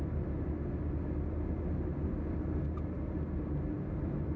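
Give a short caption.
A car being driven, a steady low engine and road rumble.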